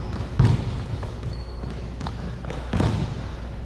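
Basketballs bouncing and being caught on a hardwood gym floor: a few scattered thuds, the loudest about three seconds in, echoing in the gym.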